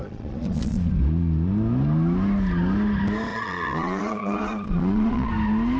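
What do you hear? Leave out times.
Drift car's engine revving up and down over and over while the tyres skid on asphalt as it slides around a cone.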